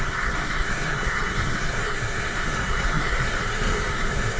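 Small engine of a motorized bicycle running at a steady speed while riding, over a rumble of wind on the microphone.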